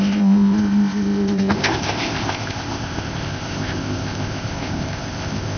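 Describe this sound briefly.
Diesel engine of a CAT 305.5E2 mini excavator running steadily.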